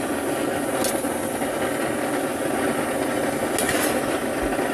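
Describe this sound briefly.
Kitchen knife cutting a tomato on a metal plate: a few sharp clicks as the blade strikes the plate.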